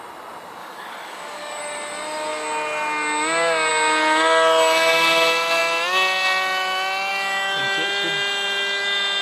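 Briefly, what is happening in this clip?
Whine of a small electric RC jet's 2400 kV brushless motor and 4.75-inch pusher prop in flight.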